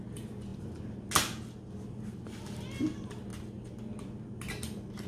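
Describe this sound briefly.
Sharp clicks and taps of a plastic wet cat food tray knocking against a paper plate as the pâté is emptied out and the tray is put down. There are four or so.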